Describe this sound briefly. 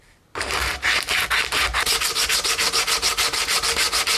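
A wooden saw handle clamped in a vise being hand-sanded with a strip of sandpaper, in rapid back-and-forth rubbing strokes.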